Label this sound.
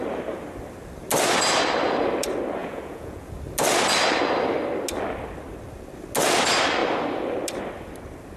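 rifle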